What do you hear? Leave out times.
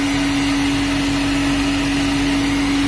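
A steady hum holding one pitch, over a faint even hiss.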